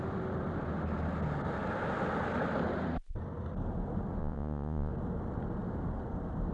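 Road traffic noise: cars and trucks running along a busy highway. It drops out briefly about three seconds in and comes back as a steadier, duller road noise.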